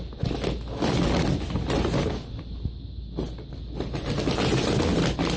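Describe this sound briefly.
Brown paper bag crinkling and rustling in irregular bursts as a cat rubs and pushes her head into it, with short quiet gaps between bouts.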